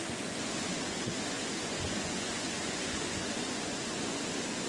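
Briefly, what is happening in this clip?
Mountain river water rushing steadily and loudly.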